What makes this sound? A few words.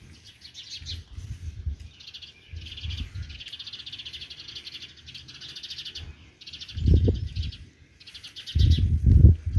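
bird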